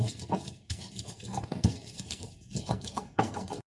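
Stone pestle pounding and grinding hydrated guajillo chiles in a volcanic-stone molcajete: irregular dull knocks of stone against stone through the wet chiles, roughly two a second. The sound cuts off abruptly just before the end.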